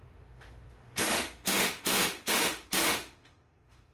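Pneumatic impact wrench working on the scooter's belt-drive pulley nut in five short bursts, each about a third of a second long.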